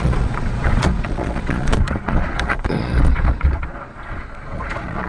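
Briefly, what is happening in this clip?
Handling noise picked up by a small camera mounted on a model plane's fuselage as the plane is carried.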